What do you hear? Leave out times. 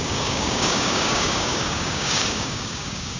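Ocean surf breaking and foaming up the beach, with wind rumbling on the microphone.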